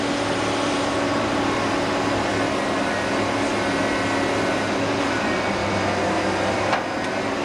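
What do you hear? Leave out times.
Liebherr R962 Litronic hydraulic excavator running with a steady engine hum while its bucket scrapes and digs through stony soil.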